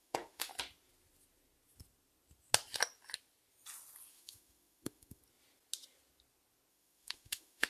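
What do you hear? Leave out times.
Slime and small plastic slime containers being handled over a glass dish: scattered short clicks, taps and crackly squishes.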